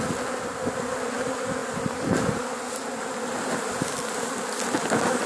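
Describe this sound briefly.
A swarm of honey bees buzzing: the steady hum of many bees at once.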